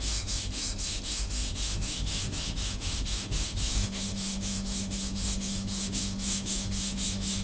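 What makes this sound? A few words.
sandpaper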